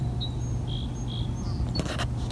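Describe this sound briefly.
A bird calling in a run of short, high chirps over a steady low background rumble.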